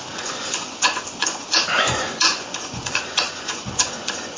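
ARP head-stud nut being spun down a cylinder-head stud by hand, giving light, irregular metallic clicks and ticks a few times a second, with a louder click near the end.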